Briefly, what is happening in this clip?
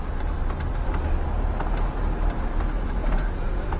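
Steady low hum of an idling engine heard inside a truck cab.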